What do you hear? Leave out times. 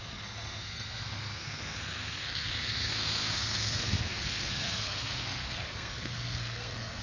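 A car passing on a slushy, wet road.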